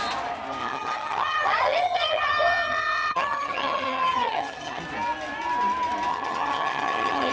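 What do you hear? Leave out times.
Crowd of spectators shouting and cheering, many voices overlapping continuously.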